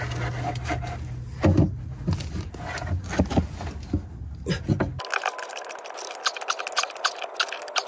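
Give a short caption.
Irregular clicks, knocks and scrapes of tools working plumbing fittings inside the base of a plastic automatic livestock waterer.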